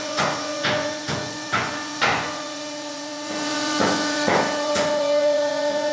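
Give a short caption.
CNC wood router's spindle whining steadily as it cuts into a wooden door panel.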